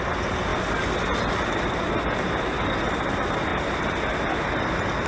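Steady traffic noise of a busy city street: an even, unbroken din of passing vehicles.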